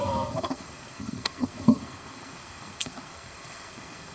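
Baby macaque eating: a few scattered sharp clicks and crunches of chewing. At the very start a short wavering pitched sound.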